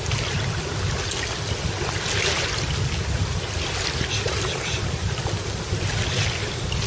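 Wind rumbling on the microphone over small waves washing on a pebble shore, with a few brief splashes.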